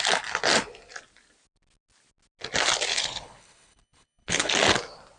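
Thin plastic shrink-wrap crinkling and tearing as it is pulled off a deck of cards, in three short bursts.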